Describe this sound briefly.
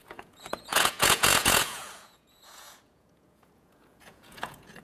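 A power tool drives a 15 mm deep socket to spin off the engine mount bracket nuts.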